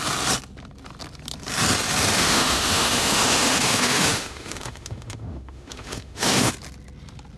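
Thin clear plastic floor-protection sheet crinkling and rustling as it is pulled up off the car's carpet and crumpled by hand. It comes in spells: a short one at the start, a long loud one from about two to four seconds in, and a brief one past six seconds.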